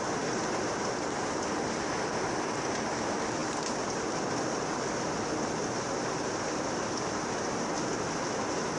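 Thunderstorm rain falling steadily, an even hiss, with a single sharper tick about three and a half seconds in.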